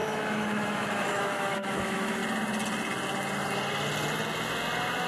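Heavy wheeled rocket-launcher truck's engine running steadily as the vehicle drives, its hum shifting slightly in pitch.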